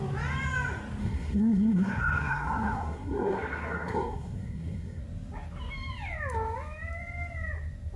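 Kittens meowing repeatedly in high, arching calls, about five in all, the longest one near the end dipping in pitch and rising again. A brief loud low warbling sound comes about one and a half seconds in.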